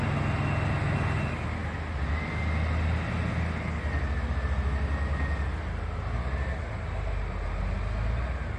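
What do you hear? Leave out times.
Diesel engines of wheel loaders and an excavator at work: a steady heavy low drone with a whine that rises and falls as the machines rev.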